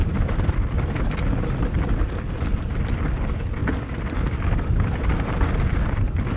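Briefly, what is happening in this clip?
Mountain bike riding down rocky singletrack, heard from a helmet-mounted camera: a steady rush of wind on the microphone, with the tyres crunching over gravel and loose rock and the bike rattling over many small bumps.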